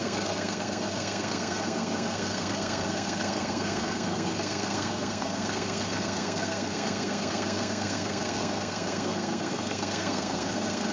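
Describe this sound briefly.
Myford lathe running with a three-flute end mill carrying blue nano-coated carbide inserts, milling a metal bar clamped to the cross-slide: a steady motor and drive hum under the continuous hiss and chatter of the cut.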